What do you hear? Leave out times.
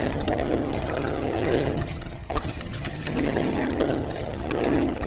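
Rough trail noise from an e-mountain bike ridden over dirt and gravel, with wind on the camera microphone and frequent rattles and knocks from the bike.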